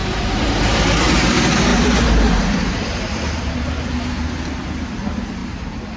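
A road vehicle passing close by on the street: a low rumble with tyre hiss that swells to its loudest about two seconds in, then slowly fades away.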